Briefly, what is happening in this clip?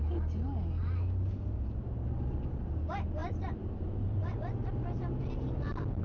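Steady road and engine rumble heard inside a moving car's cabin.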